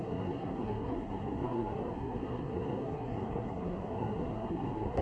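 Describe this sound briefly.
Steady cabin drone of an Airbus A340 airliner in flight, heard from a window seat: engine and airflow noise with a strong low hum.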